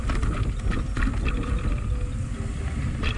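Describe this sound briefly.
Mountain bike riding over a dirt singletrack, heard from a camera mounted on the bike: a steady low rumble of wind and tyre noise with frequent clicks and rattles from the bike jolting over bumps.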